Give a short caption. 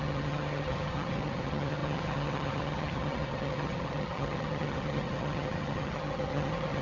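Caterpillar 140M3 motor grader running steadily while blading a gravel road: an even diesel drone with a steady higher whine, over the rushing noise of the moldboard scraping gravel.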